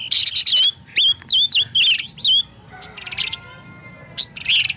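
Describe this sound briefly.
Pancawarna bird calling.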